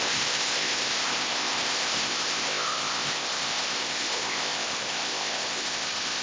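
Water streaming and spraying from water-park fountains and a pipe-and-bucket splash structure, splashing down in a steady hiss.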